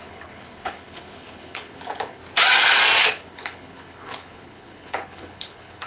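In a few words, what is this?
impact driver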